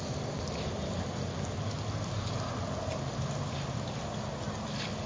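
Wind blowing steadily and buffeting the microphone with an uneven low rumble. A light rain shower falls, heard as faint scattered ticks.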